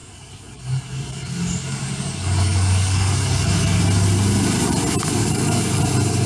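Adult cat purring close to the microphone, a steady low rumble that swells over the first three seconds, with a single sharp click a little past the middle.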